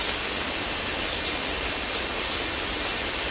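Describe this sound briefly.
A steady, high-pitched chorus of insects shrilling without a break.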